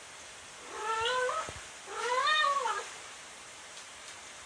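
Domestic cat meowing twice: a short rising meow, then a longer one that rises and falls in pitch.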